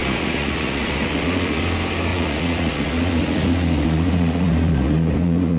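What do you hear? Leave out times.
GWR Class 165 diesel multiple unit pulling away from the station, its underfloor diesel engines running under power.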